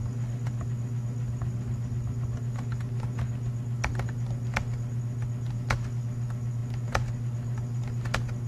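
Computer keyboard keystrokes while code is typed: scattered light clicks, with five sharper clicks about a second apart in the second half, over a steady low hum.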